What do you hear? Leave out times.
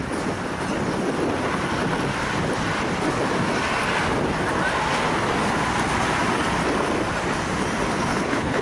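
Steady city traffic noise.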